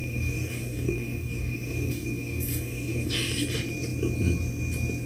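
A person biting into and chewing a mouthful of rolled kubus, the Arabic flatbread, with small faint chewing sounds over a steady low hum.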